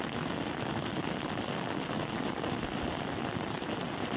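Heavy rain falling steadily, a dense, even patter with many fine drop ticks.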